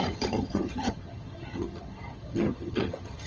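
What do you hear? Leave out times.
Thin wooden strips being handled on a workbench: irregular light knocks and clatters of wood on wood, with short scrapes as a hand tool is drawn along a strip.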